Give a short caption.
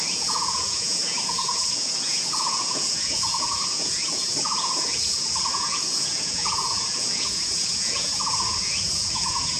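Taiwan barbet calling.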